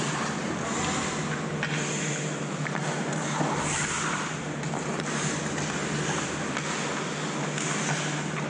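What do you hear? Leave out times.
Ice hockey play: skates scraping and carving on the ice, with sticks and puck clacking now and then and players' voices calling out across the rink.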